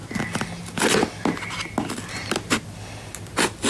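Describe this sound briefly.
Scissors cutting at the seal of a small cardboard box.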